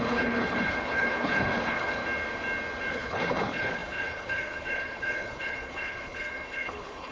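A CN mixed and autorack freight train rumbles and fades as it rolls away after its last cars have passed. A level-crossing warning bell rings in a steady repeating rhythm over it, then stops abruptly about seven seconds in as the crossing clears.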